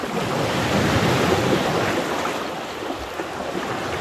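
Sea surf washing in on a sand beach, swelling suddenly at the start and easing off after about three seconds.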